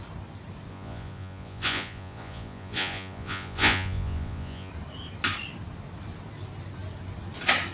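Five sharp taps and knocks, with a dull thump about four seconds in, from a person moving on a wooden chair on a tile floor during a seated exercise with a ball.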